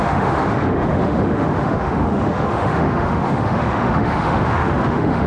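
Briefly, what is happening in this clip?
Steady wind buffeting the microphone, a constant rushing noise that never lets up.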